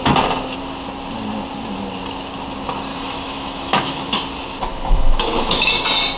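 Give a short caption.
Brief metallic clatter and clinks of an oven rack and its pan.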